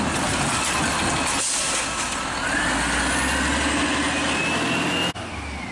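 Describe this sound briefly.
Automated side-loader garbage truck running while its hydraulic arm lifts a recycling cart over the hopper, with a steady mix of engine and hydraulic pump noise and a few knocks.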